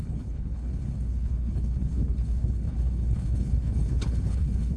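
Ram Power Wagon pickup driving on soft beach sand while towing a trailer: a steady low rumble of engine, tyres and wind. A single brief click comes about four seconds in.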